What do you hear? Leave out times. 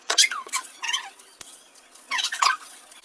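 Plastic candy wrappers crinkling and squeaking in irregular bursts as fingers and teeth pick and tear at them to unwrap pacifier-shaped candies.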